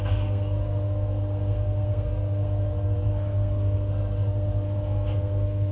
I heard this air condition which was very loud and walked off the path to record it. So I set up my equipment, stuck my contact mics on, and then managed to record it for about 10 seconds, before it turned off..
Recorded with two JrF contact microphones to a Tascam DR-680.